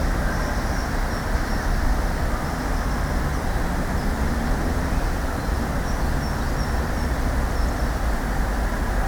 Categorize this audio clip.
Soundscapes > Nature